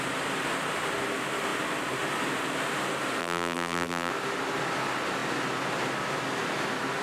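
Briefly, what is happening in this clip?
Kawasaki 7000-series Metrorail train slowing into the station.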